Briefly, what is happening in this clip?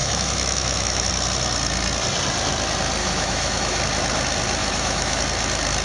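Rába-Steiger 250 articulated tractor's diesel engine idling steadily.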